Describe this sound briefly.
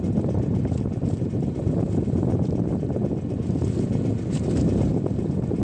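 Strong wind buffeting the microphone, a loud, continuous low rumble that surges and eases.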